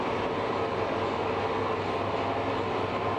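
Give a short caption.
Steady mechanical drone of shop machinery running, an even noise with a low hum underneath that does not change.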